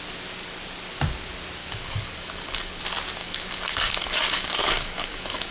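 A soft thump, then a trading card pack's foil wrapper crinkling and tearing as it is ripped open, thickest about three and a half to four and a half seconds in.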